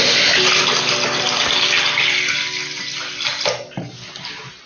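Water running into a plastic basin over raw chickens in their marinade. The flow is loudest at first, then tapers off and fades to almost nothing near the end.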